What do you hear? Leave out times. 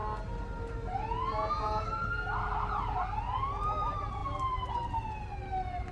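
Emergency-vehicle siren sounding.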